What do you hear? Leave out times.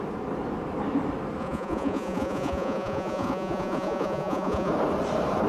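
Prague metro train heard from inside the car as it pulls away from a station and picks up speed into the tunnel: the running noise grows steadily louder while a motor whine slowly rises in pitch. A few light knocks from the wheels on the rails show through the rumble.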